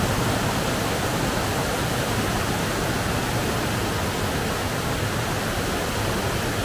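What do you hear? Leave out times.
Rain-swollen mountain river rushing steadily, its water noise slowly easing a little over the stretch.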